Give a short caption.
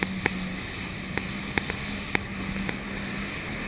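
Jet ski engine running steadily at speed under a haze of water spray and wind on the microphone, with frequent short taps and slaps.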